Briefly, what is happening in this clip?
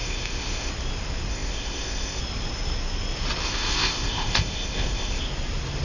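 Night insects in tropical forest chirring steadily.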